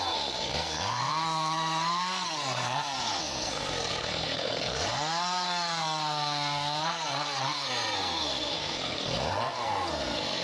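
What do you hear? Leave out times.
Petrol two-stroke chainsaw running at high speed.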